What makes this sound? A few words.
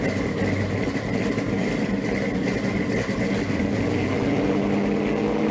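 car engine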